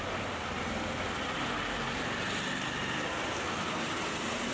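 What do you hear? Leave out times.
Steady outdoor city background noise: distant road traffic heard as an even hiss and hum.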